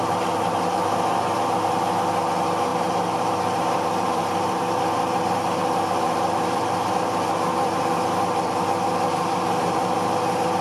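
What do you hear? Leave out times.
Metal lathe running with a steady hum of motor and gears, several fixed pitches held level.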